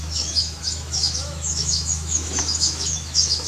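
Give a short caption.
Weaver birds chattering: a dense, continuous stream of quick, high chirps, several birds calling over one another, with a steady low hum underneath.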